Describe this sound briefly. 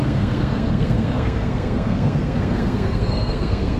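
Steady low rumble of an elevated metro train, a BTS Skytrain, running through the station, with a crowd's voices around it.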